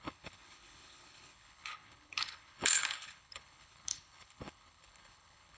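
Plastic LEGO bricks being handled and snapped together: a soft rubbing about half a second in, then several short sharp clicks, the loudest around the middle.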